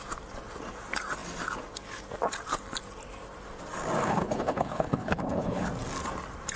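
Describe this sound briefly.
A bare hand scraping soft frost from the walls of a freezer compartment.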